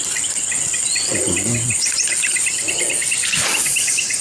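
Insects calling from the marsh vegetation: a steady high-pitched drone with an even series of short chirps running through it. A single faint knock comes near the end.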